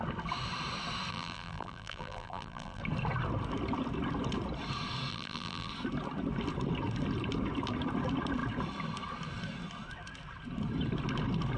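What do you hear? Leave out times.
Scuba regulator breathing underwater.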